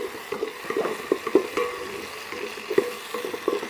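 Wooden spoon stirring and scraping an onion-tomato masala frying in ghee in a metal pot: a steady sizzle broken by frequent, irregular knocks of the spoon against the pot.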